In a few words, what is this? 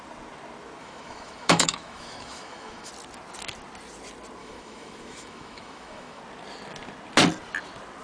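sewing machine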